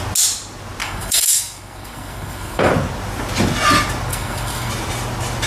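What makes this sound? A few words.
caulking gun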